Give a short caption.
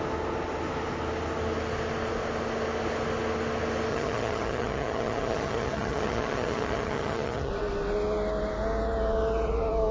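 Heavy engine running steadily, with a steady whine over it that changes pitch a few times.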